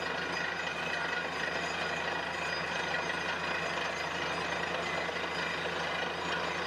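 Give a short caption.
Truck-mounted borewell drilling rig drilling steadily, a loud unbroken din of engine and drill, with water and rock cuttings blown up out of the hole and splashing down.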